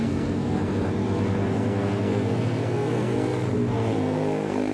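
A motor vehicle engine running with a loud, steady low drone; about four seconds in its pitch glides up and back down.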